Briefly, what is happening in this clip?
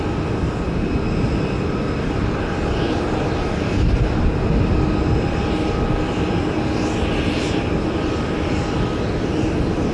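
Pilatus PC-12 NG single-engine turboprop (Pratt & Whitney PT6A) landing and rolling out: a steady engine hum with a constant whine over it, heard from a distance.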